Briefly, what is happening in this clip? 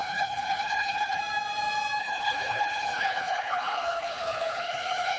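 Fire engine siren wailing.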